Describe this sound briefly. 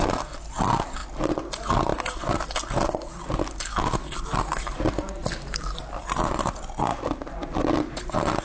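Ice cubes being bitten and crunched between the teeth and chewed, a quick, continuous run of sharp crunches heard close up.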